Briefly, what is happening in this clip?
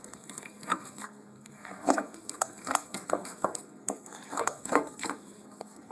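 Fork stirring stiff batter in a ceramic bowl.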